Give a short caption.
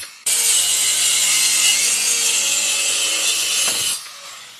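Corded circular saw running along a guide rail, its blade cutting lengthwise through a thick wooden slab with a steady whine. The cut breaks off briefly late on, resumes.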